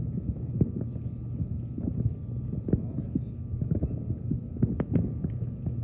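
Distant fireworks and firecrackers popping and thumping at irregular intervals over a steady low rumble, with a few louder pops about half a second in, two and a half seconds in and around four and a half to five seconds in.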